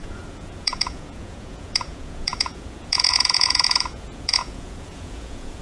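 A string of sharp, short clicks, several in quick pairs like a button pressed and released, with a dense buzzing rattle lasting about a second midway through.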